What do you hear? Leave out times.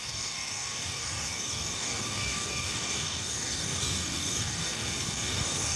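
Zip-line trolley pulleys whining along a steel cable, with wind rushing over the microphone. The whine rises in pitch as the rider picks up speed.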